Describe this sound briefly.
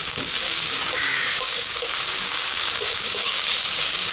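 Sliced onions frying in oil in a large iron kadai over a wood fire, sizzling steadily while a metal spatula stirs and scrapes against the pan with scattered clicks.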